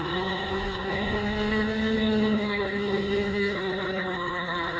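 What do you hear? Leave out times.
IAME 125cc TaG two-stroke kart engine at race pace, heard onboard. Its revs climb in long pulls and fall sharply off the throttle for corners.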